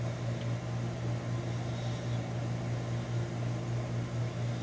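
Steady low hum with a faint, even hiss, unchanging throughout.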